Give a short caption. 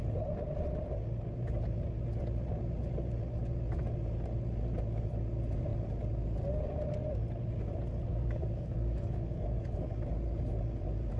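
Hitachi 14-tonne excavator's diesel engine running steadily under work while the bucket is dragged flat to blade fines over a pad.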